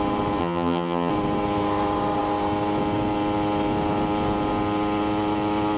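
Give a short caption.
Small motorcycle engine running under way, close up from the rider's seat, with a steady buzzing note.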